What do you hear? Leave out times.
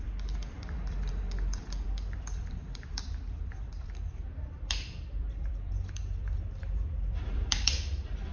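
Barber's scissors snipping hair cut over a comb, a long run of quick small snips with a few sharper clicks.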